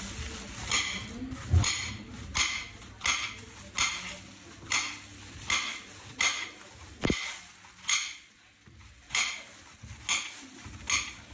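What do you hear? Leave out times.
A kitchen knife slicing an unripe plantain into rounds on a ceramic plate, each cut ending in a sharp click of the blade against the plate.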